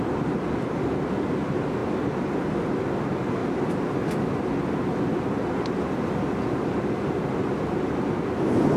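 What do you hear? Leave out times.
Steady cabin noise of an Airbus A321 airliner in flight: the rush of engines and airflow heard from a passenger seat.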